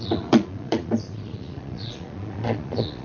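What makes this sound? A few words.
washing machine cabinet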